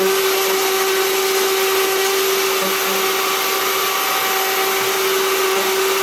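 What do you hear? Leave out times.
Random orbital sander with a dust-extraction hose running steadily on a zelkova wood slab with coarse sandpaper: a constant motor hum over a hiss.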